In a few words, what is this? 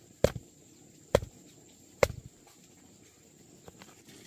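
hand tool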